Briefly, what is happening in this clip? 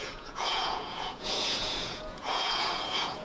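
A man breathing hard during a shadow-boxing workout.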